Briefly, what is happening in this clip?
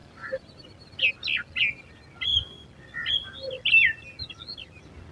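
Several birds chirping and calling, short high sharp notes coming in clusters throughout.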